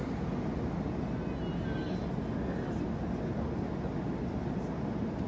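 Steady low-pitched cabin noise inside a passenger jet airliner, the even drone of the engines and air around the cabin.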